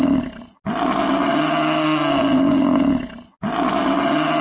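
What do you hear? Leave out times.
Bison bellowing.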